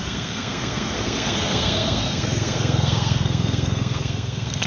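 Engine noise from something passing by: a low rumble with a hiss over it that swells to its loudest about three seconds in, then eases. A couple of light clicks come near the end.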